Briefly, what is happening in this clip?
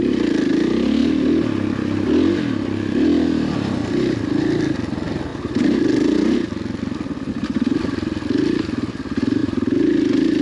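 Dirt bike engine running on a trail ride, its note rising and falling with the throttle.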